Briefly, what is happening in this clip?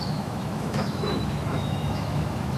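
Outdoor ambience: faint bird chirps over a steady low hum, with a few light clicks.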